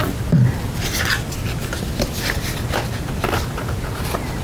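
Cardstock rustling and light taps as hands fold and press the glued side tabs of a paper box card together, with a soft thump about half a second in.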